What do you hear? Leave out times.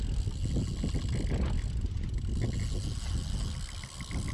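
Wind rumbling on the microphone over a boat engine running, while a spinning reel is wound against a heavy fish.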